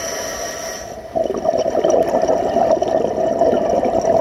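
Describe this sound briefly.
A diver breathing underwater through a regulator, heard close up.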